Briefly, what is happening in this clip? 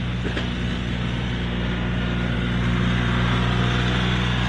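Engine of farm machinery running steadily.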